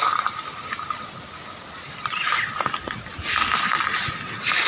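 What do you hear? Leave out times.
Footsteps crunching and rustling through dry grass, with irregular crackles of brittle stems.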